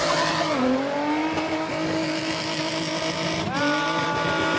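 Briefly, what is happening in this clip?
Toyota Cressida's swapped-in Nissan VQ35DE 3.5-litre V6 held at high revs in a spinning burnout, with the rear tyres spinning and squealing. The revs sag and pick up again several times.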